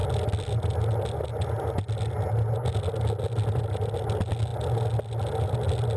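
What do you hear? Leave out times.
Alpine slide sled running down its track.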